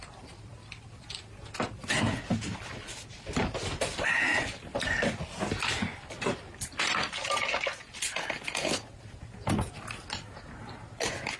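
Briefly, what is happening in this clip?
Tableware and eating sounds at a meal: short clicks and knocks of chopsticks, spoons and cups against plates and bowls, scattered irregularly, with mouth sounds of eating between them.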